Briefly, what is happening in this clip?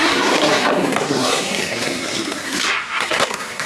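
Skateboard wheels rolling over concrete and asphalt, broken by many sharp clacks from the board hitting the ground. The sound changes abruptly a few times where one clip cuts to the next.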